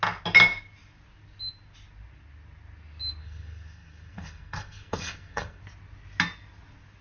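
Wooden spatula knocking and scraping against a wok while stirring minced garlic in oil: a sharp pair of knocks about half a second in, then a cluster of knocks between five and seven seconds.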